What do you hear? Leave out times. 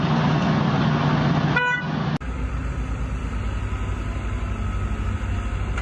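Heavy diesel truck engines running steadily, in three separate clips cut one after another.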